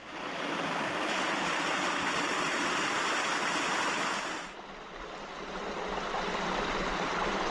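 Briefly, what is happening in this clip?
Shallow stream rushing over rocks, a steady rush of water.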